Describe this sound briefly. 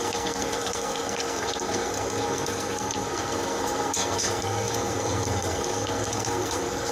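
Breaded cheese sticks deep-frying in a pot of hot oil.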